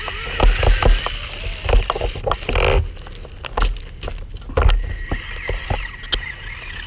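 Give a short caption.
Losi Micro 1:24 rock crawler's small electric motor and gear train whining as it crawls, the pitch wavering up and down with the throttle. Later come scattered clicks and knocks from the tyres and chassis against the rocks.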